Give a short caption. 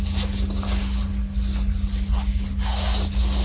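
Hands handling black suede shoes: the rope laces and suede rub and rustle in short, scratchy strokes, over a steady low hum.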